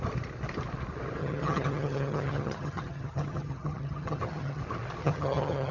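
Mountain coaster cart running fast along its rail track: a steady low rumble from the wheels with irregular small knocks, and wind buffeting the microphone.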